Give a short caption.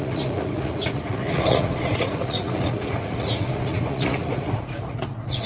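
Close-up eating sounds of a person chewing and slurping noodles.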